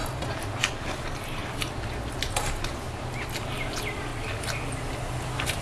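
A person chewing a mouthful of food by hand-eaten rice and fish curry, with scattered short clicks, over a steady low hum.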